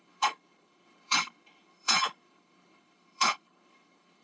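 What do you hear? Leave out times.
Kitchenware being handled.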